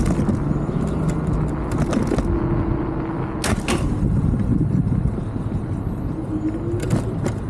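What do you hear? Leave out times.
Wind rushing over the microphone and road rumble while riding an Onvo RX7 electric scooter, steady throughout with a few faint short whines rising and falling.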